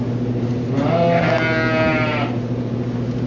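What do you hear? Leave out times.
Sheep bleating.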